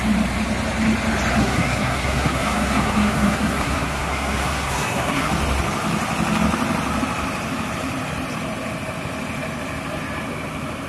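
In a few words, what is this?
truck engine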